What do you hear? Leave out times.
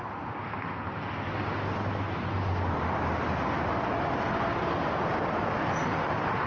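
Dense high-speed motorway traffic: a continuous rush of tyres and engines that swells and eases as cars pass.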